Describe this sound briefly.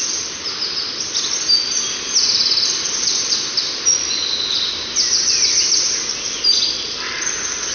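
Small songbirds chirping and twittering in quick, high-pitched phrases, over a faint steady background hiss.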